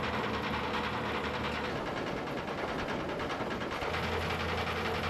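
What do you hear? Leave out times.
Screening bucket on a wheel loader processing wood chips and stumps: its rotating screen drums churn the wood in a dense, continuous rattle over the loader's running diesel engine.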